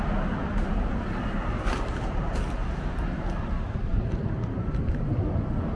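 Steady rumble of traffic on a highway close by, semi trucks among it, with a few faint clicks over it.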